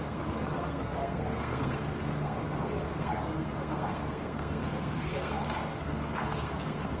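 Steady hiss and low hum of an old archival recording of a hearing, with faint, indistinct voices murmuring in the background a few times.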